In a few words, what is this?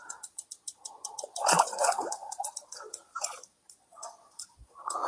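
fishing reel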